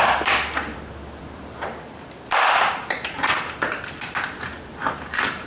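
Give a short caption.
Small screwdrivers clicking and scraping against a Dodge Ram grille emblem and its chrome ring as the emblem is pried out. A couple of taps come early.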